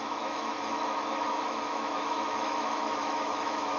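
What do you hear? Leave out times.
Metal lathe running, its cutter grooving into the face of a spinning metal billet to cut out the centre: a steady machine whine under a constant cutting noise.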